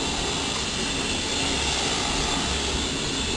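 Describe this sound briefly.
Tiny motor and propeller of a 1.77 g homemade radio-controlled indoor micro plane whining steadily in flight, its pitch wavering a little as it circles.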